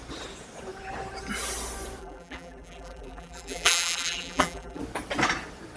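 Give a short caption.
Gym weight-stack arm machine being worked: scattered metallic clinks and knocks from the stack and pivots.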